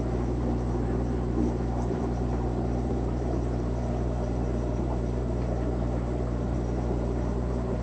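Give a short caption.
Aquarium sponge filter bubbling steadily over a constant low hum, unchanging throughout.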